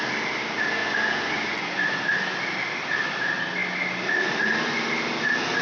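Large forklift running as it manoeuvres, a steady engine drone with a low hum underneath. Short high-pitched squeaks repeat irregularly over it, several times a second.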